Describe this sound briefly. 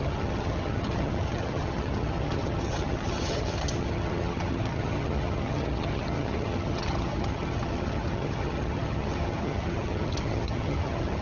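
A steady low hum runs throughout, with soft, scattered rustles and creases of a sheet of paper being folded by hand into an origami crane.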